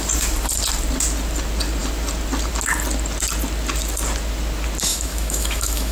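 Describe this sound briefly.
A person chewing and biting roast turkey leg meat torn off the bone, with scattered sharp mouth clicks and smacks.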